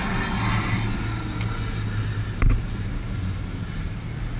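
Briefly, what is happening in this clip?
A pair of F-22 Raptor jets passing overhead, heard from inside a Nissan GT-R.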